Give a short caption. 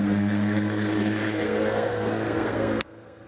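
A road vehicle's engine running nearby.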